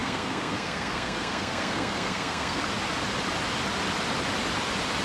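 Steady rushing of a small waterfall and a rocky mountain creek, water cascading over boulders.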